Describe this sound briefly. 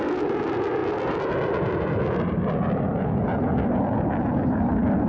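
USAF F-35A's single Pratt & Whitney F135 turbofan giving loud, steady jet noise as the fighter passes and climbs away, its tone sweeping slowly as it goes by.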